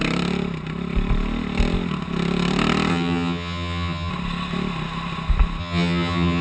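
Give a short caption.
Off-road vehicle's engine running hard and revving up and down while riding over sand dunes and a rough dirt track, with low thumps and rattles from the bumpy ground.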